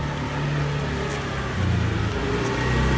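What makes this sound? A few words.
motor scooter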